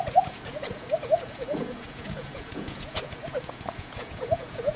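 Mouth sounds made into cupped hands close to a microphone, mimicking nature sounds: quick short squeaky chirps, several a second in little runs, over soft clicks and taps.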